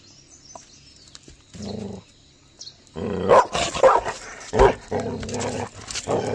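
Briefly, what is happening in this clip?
Tibetan mastiff puppy growling in repeated short bouts while guarding a stick it is chewing.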